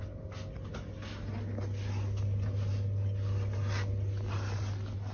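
Light rustling and scattered small clicks of things being handled and unpacked, over a steady low hum.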